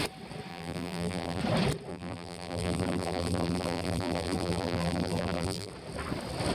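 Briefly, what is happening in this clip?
Wind rushing over the microphone of a camera on a bicycle racing at speed in a pack. The rush is a dense, steady noise that drops away sharply several times before building again.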